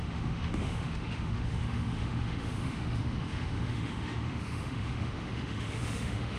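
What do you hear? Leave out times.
Pickup truck engine running at low speed while towing a boat trailer, a steady low hum with a few faint clicks.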